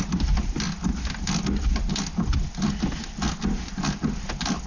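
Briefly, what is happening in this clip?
Irregular small clicks, taps and rattles of hand tools and trim parts being handled at a car's center console, with a scrape now and then.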